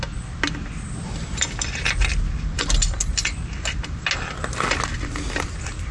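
E-bike controller wiring harness being handled: plastic connectors and cables clicking and rattling against each other in an irregular scatter of sharp clicks.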